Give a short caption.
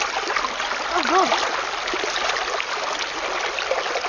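Shallow river water rushing steadily over stones and around a woven bamboo fish trap set in the current, with a few short splashes from wading and handling the trap.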